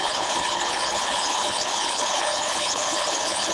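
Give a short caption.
Large log band saw running, its blade cutting lengthwise through a tree trunk.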